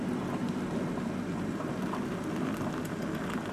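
Hot water poured steadily from an electric kettle into a mug through a mesh tea infuser holding loose black tea.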